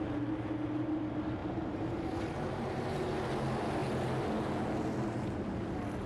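SK Light modified race car's carbureted V8 engine, heard close up from an onboard camera, running at racing speed with a nearly steady pitch.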